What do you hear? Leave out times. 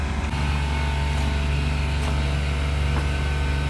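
Steady low drone of a car's engine and road noise heard from inside the cabin while driving.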